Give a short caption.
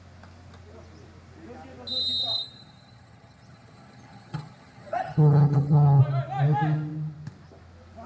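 Volleyball rally: the ball is struck with a few sharp smacks while players and onlookers shout.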